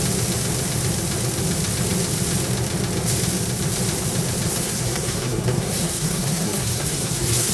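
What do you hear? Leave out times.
Paddy drum thresher running steadily, a constant low machine drone under a rushing, rattling noise as bundles of rice stalks are pressed against the spinning drum and the grain is beaten off; the rushing swells at times as fresh bundles go in.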